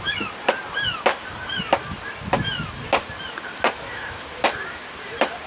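Sharp knocks, about eight of them, irregularly spaced half a second to a second apart, like chopping or tapping. Short chirping bird calls come between them, mostly in the first half.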